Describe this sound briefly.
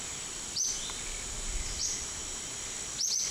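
Tropical forest ambience.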